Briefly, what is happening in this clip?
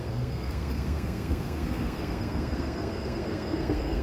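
TTC Flexity Outlook streetcar passing along a city street amid traffic.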